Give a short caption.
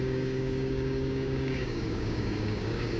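Minarelli two-stroke scooter engine running on the road at part throttle, its note shifting up and down several times as the throttle changes, with a high-pitched rattling, ticking ping at times: spark knock (detonation).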